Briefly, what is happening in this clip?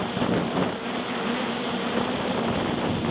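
Multirotor drone's propellers humming steadily at one constant pitch, with wind buffeting the microphone.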